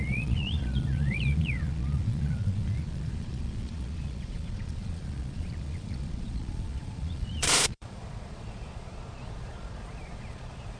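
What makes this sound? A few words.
birds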